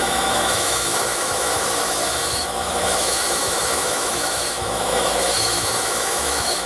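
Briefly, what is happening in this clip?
Bench grinder running with a pitted, rusty steel handle held against its spinning wheel, a steady abrasive scrubbing as the rust is cleaned off.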